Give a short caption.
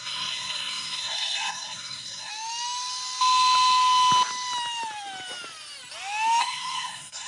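Handheld rotary tool running at high speed with a steady whine, its pitch dipping again and again as the bit is pressed into a small toy car and rising back as it is eased off.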